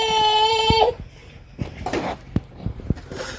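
A baby crying: one long, steady wail that cuts off about a second in, followed by a faint whimper and a few small clicks.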